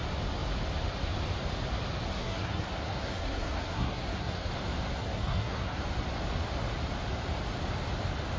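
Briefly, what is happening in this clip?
Steady rushing of a waterfall and mountain stream, an even, unbroken noise with no separate events.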